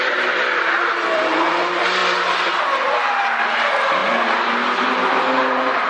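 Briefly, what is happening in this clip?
Drift car engine held at high revs, its pitch rising and falling repeatedly as the car slides sideways, over the hiss and squeal of tyres spinning and skidding.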